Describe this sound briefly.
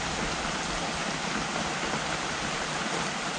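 Steady rain falling: an even hiss of rainfall, with a few sharper drop ticks standing out now and then.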